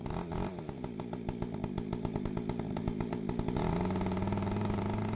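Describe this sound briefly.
Small Echo top-handle chainsaw's two-stroke engine running on a test start, unloaded.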